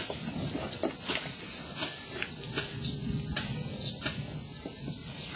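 Steady, high-pitched chorus of rainforest insects, with a few light clicks scattered through it.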